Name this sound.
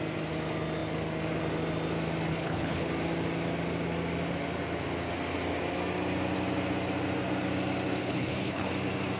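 diesel truck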